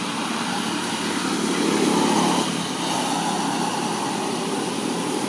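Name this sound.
monkey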